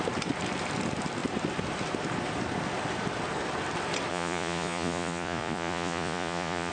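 Steady rushing noise aboard a fishing boat at sea: wind on the microphone over the boat's running engine.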